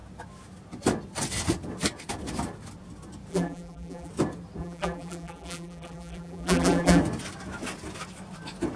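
Blue PVC pipe fittings being handled and pushed together: a string of irregular plastic clicks, taps and scrapes, loudest in a cluster about six and a half seconds in.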